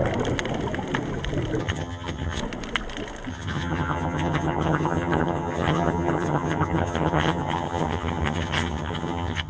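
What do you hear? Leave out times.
Underwater sound heard through a camera housing.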